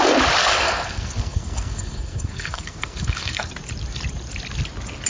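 A cast net with a weighted rim landing spread out on a pond: a loud splash of the ring of sinkers striking the water, fading within about a second into quiet rippling.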